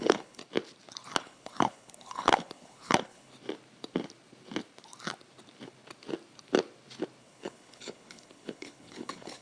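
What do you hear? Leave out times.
Close-miked crunching bites and chewing of brittle white slabs.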